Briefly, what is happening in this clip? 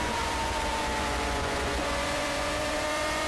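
Superbike engine running at motorway speed.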